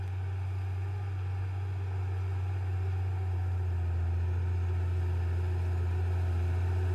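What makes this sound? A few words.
tractor engine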